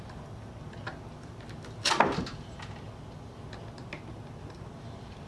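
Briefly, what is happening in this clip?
Small wooden birdhouse being handled and shifted on a wooden workbench: a few separate wooden knocks and scrapes.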